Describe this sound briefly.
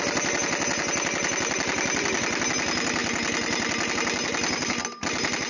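Pneumatic 1-inch-drive impact wrench hammering rapidly on the crankshaft pulley bolt of a Volkswagen Vanagon waterboxer engine.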